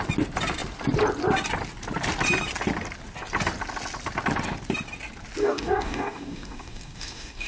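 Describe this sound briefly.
A horse's hooves clip-clopping on a paved road as it pulls a wooden cart, with the cart knocking and rattling along.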